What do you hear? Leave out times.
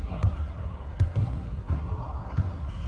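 Several people's voices shouting and talking indistinctly in a gymnasium, with a basketball bouncing on the hardwood floor and sharp knocks now and then.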